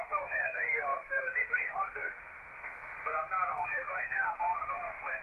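Icom IC-7300 transceiver's speaker playing a voice received on single-sideband (upper sideband, 14.235 MHz in the 20 m band): thin, narrow speech with no low end and nothing above about 2.7 kHz, with a short lull about two seconds in.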